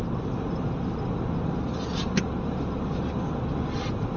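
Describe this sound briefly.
Car engine and tyre noise heard inside the cabin while driving at highway speed.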